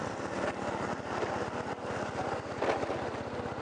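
A small motorbike engine running steadily at low road speed, heard as an even low throb with road and wind noise.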